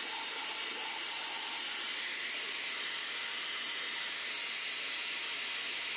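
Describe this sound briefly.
Oster Wave-Action blender running steadily at full speed, blending a leafy-green smoothie.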